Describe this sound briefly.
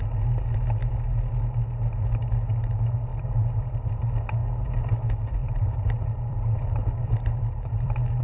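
Bicycle tyres rolling over a wooden plank boardwalk: a steady low rumble with many small clicks as the wheels run across the board joints, the vibration carried up through a handlebar-mounted GoPro.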